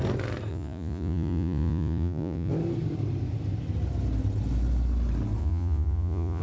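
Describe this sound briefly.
Cars pulling out one after another and accelerating past, engines revving up and dropping back.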